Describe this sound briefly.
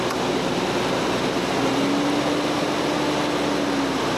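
A 4x4's engine running under load at steady raised revs during a rope-tow recovery from deep mud.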